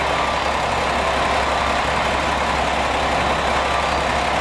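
Diesel engines of a JR Shikoku 2000 series railcar running steadily as it pulls slowly into the platform, a low, even hum with no rise or fall.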